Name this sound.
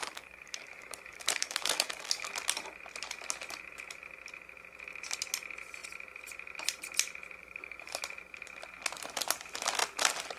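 plastic bag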